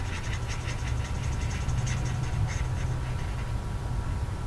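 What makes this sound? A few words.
marker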